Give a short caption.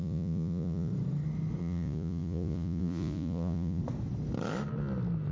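Several motor vehicle engines running at once, their pitches rising and falling and crossing as they rev and drive off one after another.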